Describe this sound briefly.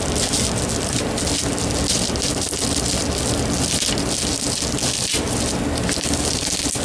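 Plastic bubble wrap crinkling and crackling as it is cut open with scissors and pulled off a cordless phone handset, with scattered sharp snips and pops.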